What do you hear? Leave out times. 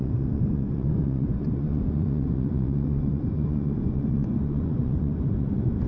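Jet airliner noise heard from a window seat in the cabin.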